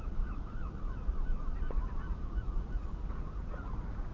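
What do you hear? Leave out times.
A flock of geese calling: many short honks overlapping without a break, over a steady low rumble.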